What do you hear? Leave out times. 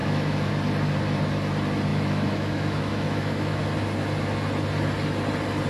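Front-loading washing machine running with its drum turning through foamy water from washing-up liquid: a steady motor hum.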